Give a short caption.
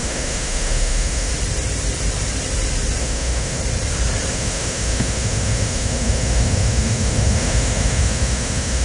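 Pork skewers sizzling on a hot gas grill's cast-iron grate, a steady hiss.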